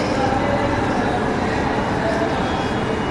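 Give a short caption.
Steady background noise with a low rumble, even in level, like mechanical or traffic noise picked up by the recording microphone.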